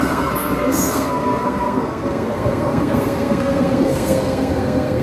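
Renfe electric commuter train pulling in alongside the platform, wheels rumbling under a steady whine in several tones that slowly drops in pitch as the train slows.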